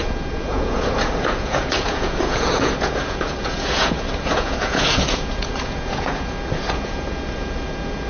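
Unboxing handling: a cardboard box and its foam packing insert being handled, with soft rustles and scattered light taps and clicks. A sharper knock about two and a half seconds in and another cluster of taps about four and a half seconds in.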